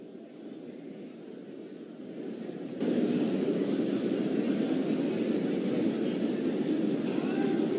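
Congregation praying aloud all at once, many voices blending into a dense, steady crowd sound that starts faint and rises sharply about two and a half seconds in.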